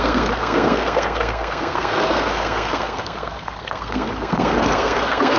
Bowling Green, Lamlash, Isle of Arran, UK - Swans in sunset